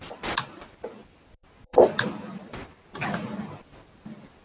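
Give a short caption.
Scattered faint clicks of computer keys and a mouse or trackpad being pressed while code is edited, about ten taps in irregular groups.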